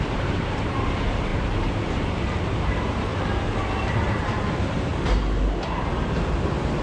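Toshiba escalator running as it carries the rider up, a steady mechanical rumble, with a brief low thump about five seconds in.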